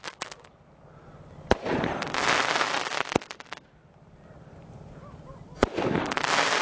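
12-shot aerial firework cake firing. Two shots come about four seconds apart, each a sharp bang followed by about two seconds of crackling as the shell bursts into sparks. A few small pops sound right at the start.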